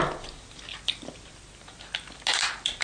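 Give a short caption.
King crab leg shell cracking and crunching as it is broken open by hand.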